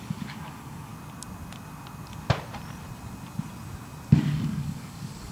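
A few dull thumps and knocks: one at the start, a light click about two seconds in, and the loudest about four seconds in, each trailing off in a short low rumble.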